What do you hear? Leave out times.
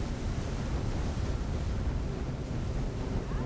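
Power catamaran running at speed: wind buffeting the microphone over rushing water from the hull and wake, a steady loud rush heaviest in the low end.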